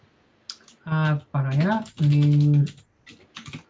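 Computer keyboard typing: a few scattered keystrokes near the start and a short run of them near the end. A man's voice speaks briefly in the middle and is the loudest sound.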